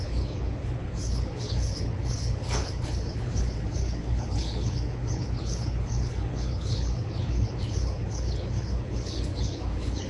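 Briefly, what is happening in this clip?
Small birds chirping in quick, evenly repeated high chirps over a steady low hum.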